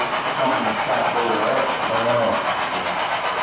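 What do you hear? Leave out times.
American Flyer S-gauge model trains running around the layout: a steady whirring rumble of locomotive motors and wheels on the track.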